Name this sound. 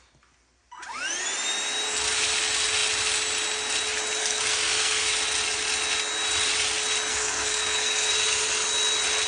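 vacuum cleaner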